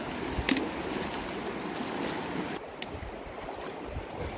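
The Virgin River's shallow water rushing over rocks, with a brief splash about a second in. About three seconds in the wash turns quieter and duller.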